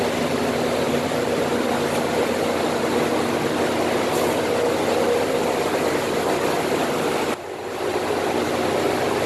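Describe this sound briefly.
Shop heater blower running: a steady blowing noise with a low hum.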